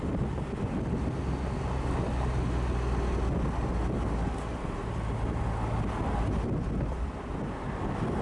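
1969 Mercedes-Benz 280SL's fuel-injected 2.8-litre inline-six running steadily while the open car drives along, heard from the driver's seat with wind rushing over the microphone.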